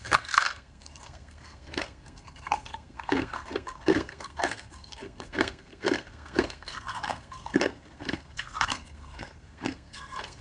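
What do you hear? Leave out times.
A person biting into and chewing a large block of hard clear ice: many sharp, irregular cracks and crunches.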